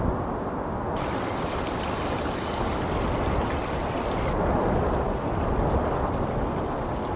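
Rushing river water, a steady noise with a deep rumble underneath. A brighter hiss joins about a second in and fades back around the middle.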